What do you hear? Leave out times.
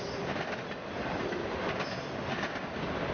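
Freight train of loaded autorack cars rolling steadily past, with a loud continuous rumble and wheels clacking over rail joints. Brief high-pitched wheel squeals come and go throughout.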